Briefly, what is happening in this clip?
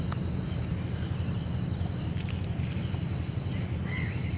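Steady high chirring of insects, with scattered light clicks and scrapes of a plastic spoon against aluminium foil and a foil plate, over a steady low hum.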